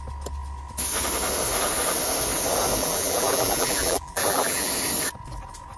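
Airbrush with a 0.2 mm nozzle at about 25 psi spraying thinned paint: a steady hiss that starts about a second in, breaks off briefly around four seconds, resumes, and stops about a second before the end.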